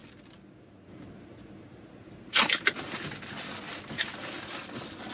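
Brown butcher paper crinkling and rustling as it is crumpled up by hand, starting suddenly about two and a half seconds in after a quiet stretch.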